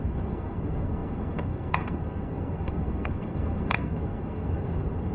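A few sharp, light clicks, four in all, the loudest about one and a half seconds in, from a hand tool working a hole into thin sheet metal, over a steady low hum.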